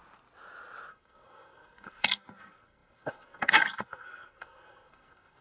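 Close handling noise of a camera being moved through grass: rustling and scraping against the microphone, with sharp bursts about two seconds in and, loudest, about three and a half seconds in.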